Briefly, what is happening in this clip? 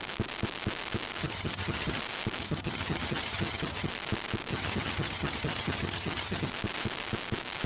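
Fireworks going off in a rapid barrage.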